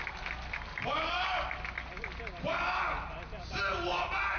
Ketagalan Boulevard, Zhongzheng District, Taipei City - speech
Excitement and enthusiasm speech, Against the Government, Sony PCM D50 + Soundman OKM II
Taipei City, Taiwan, August 2013